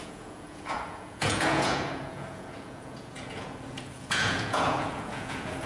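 Steel winding shaft of a paper slitter rewinder being handled and pulled from the cores of slit paper rolls: a light knock a little over half a second in, then two loud metallic clanks about one and a half and four seconds in, each trailing off over about half a second, over a faint steady hum.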